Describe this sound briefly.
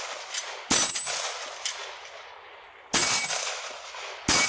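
Six pistol shots from a 9mm 1911, each trailing off in a long echo.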